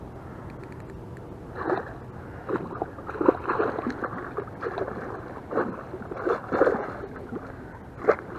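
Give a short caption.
A hooked pike thrashing at the surface beside an inflatable boat, making a run of irregular splashes and sloshes.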